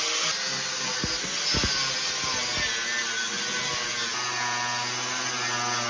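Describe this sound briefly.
Angle grinder with a cut-off disc cutting through a steel mud flap bracket, running steadily for most of the time.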